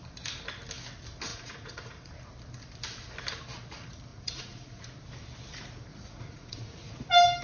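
Scattered light clicks and clinks of tableware over a steady low hum, then a vehicle horn honks twice near the end. The first honk is the loudest sound.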